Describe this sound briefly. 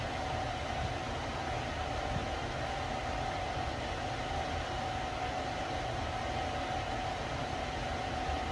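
Hitachi machine-room-less traction lift car travelling upward at its 2 m/s rated speed.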